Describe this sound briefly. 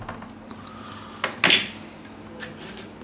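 Small clicks and taps of a precision screwdriver and Huawei P10 phone parts being handled on a work surface.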